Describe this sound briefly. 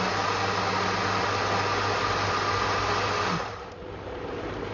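Bosch kitchen machine's blender jug running at speed, blending chunks of cucumber, celery, green apple and ginger into a smoothie. It is loud and steady.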